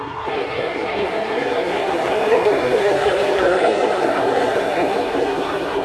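Model train rolling past close by: a steady rumble of wheels on the track and the locomotive's motor. It starts abruptly about half a second in, is loudest midway and eases slightly near the end.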